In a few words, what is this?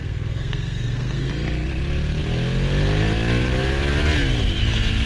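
motorcycle engine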